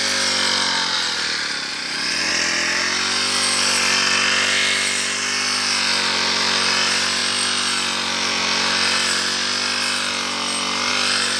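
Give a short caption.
Honda backpack brush cutter's small four-stroke engine running at high revs while its cutting head scythes through tall grass.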